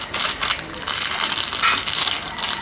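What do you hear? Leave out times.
Foil-and-plastic instant-noodle seasoning sachets crinkling as they are torn and squeezed open by hand.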